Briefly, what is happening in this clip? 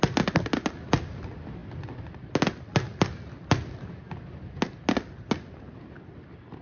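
Aerial firework shells bursting overhead in a display: many sharp bangs in irregular succession, often several in quick clusters, with hardly a pause between them.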